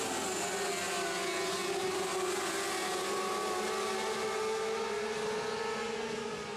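Winged sprint car engines running at low, steady revs, the pitch sagging slightly and then picking back up near the end.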